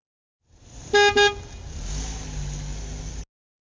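Car horn giving two short toots about a second in, over the steady rumble of vehicle noise that stops abruptly.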